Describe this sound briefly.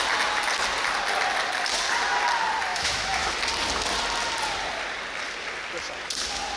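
Busy kendo arena: a dense wash of crowd noise and distant shouting, broken by a few sharp knocks typical of shinai strikes or foot stamps on the wooden floor.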